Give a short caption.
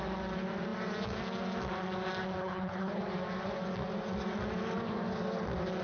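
A pack of saloon race cars passes at racing speed. The engines grow louder as the field approaches.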